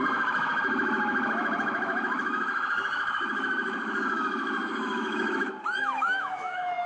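Several police car sirens sounding at once: a fast warbling yelp over slower wails that glide up and down. Quick whoops come about five and a half seconds in, and a long falling wail comes near the end.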